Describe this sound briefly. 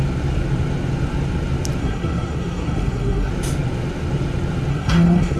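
A steady low rumble.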